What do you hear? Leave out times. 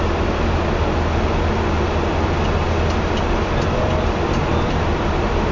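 Steady cockpit noise of a Boeing 737-900 in the climb: a constant rush of airflow over a low engine hum.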